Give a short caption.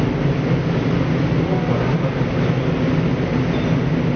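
Heavy machinery in a tunnel construction site running with a steady, loud drone. Several low hums hold constant pitch throughout.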